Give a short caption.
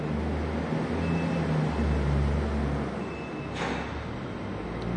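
A large engine running.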